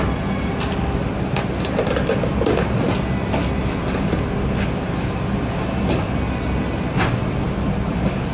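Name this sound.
food container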